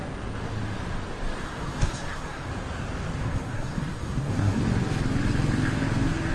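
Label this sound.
road traffic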